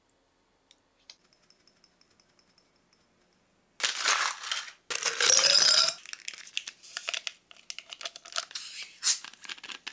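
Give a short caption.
Kitchen handling noises.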